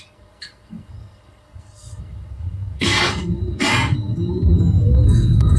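Bombardier NGT6/3 tram pulling away: a low rumble from its motors and wheels starts about two seconds in and keeps growing louder. Midway through come two short, harsh bursts of noise about a second apart.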